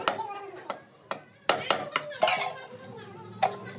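Meat cleaver chopping goat meat on a wooden log chopping block: several sharp, irregularly spaced chops, a few in the first two seconds and another near the end.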